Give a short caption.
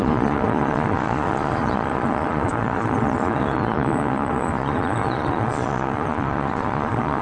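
Airbus A350-941 on approach with its landing gear down, its Rolls-Royce Trent XWB engines heard as a steady jet rumble that fades slightly as the aircraft moves away. A few faint high chirps now and then.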